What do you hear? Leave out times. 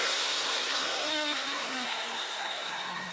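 A few light knocks and rustles.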